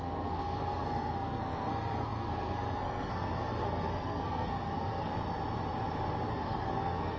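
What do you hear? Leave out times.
ATV engine running as the quad rides along at a steady speed, with a steady whine over the engine note.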